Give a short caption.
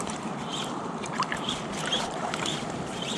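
Small water laps and splashes against a float tube on calm water.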